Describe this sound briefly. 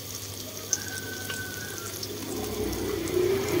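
Beaten duck egg with chopped cha-om leaves frying in oil in a metal pan.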